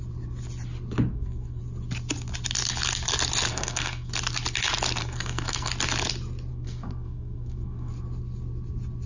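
A foil trading-card pack being torn open, its wrapper crinkling for about three and a half seconds, starting about two and a half seconds in.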